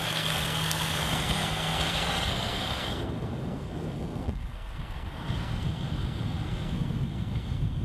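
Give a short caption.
Road and wind noise heard from a moving vehicle, a dense low rumble in several spliced stretches.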